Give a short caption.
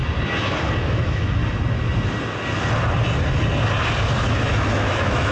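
Jet airliner's engines: a high whine that builds.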